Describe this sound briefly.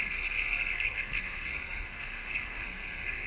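Land yacht under sail on a hard dry lakebed, heard from a camera mounted on its frame: a steady rush of wind over the microphone mixed with the rolling noise of its wheels.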